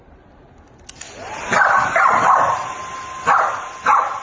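A dog barking several times, beginning about one and a half seconds in.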